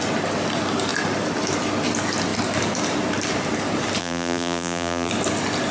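A dog licking and nibbling at a muffin held in a hand: faint, scattered wet mouth clicks and smacks.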